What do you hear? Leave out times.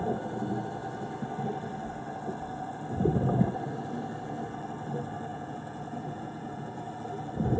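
Atlantis tourist submarine's electric thrusters heard underwater.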